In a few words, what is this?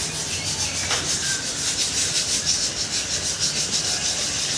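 rubbing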